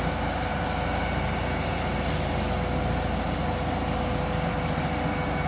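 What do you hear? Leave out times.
Alpha Wolf XP brush-cutter mulcher running steadily as it clears brush, its engine and cutting head making a continuous machine noise.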